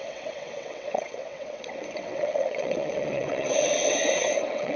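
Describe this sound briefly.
Underwater sound of a scuba diver breathing through a regulator.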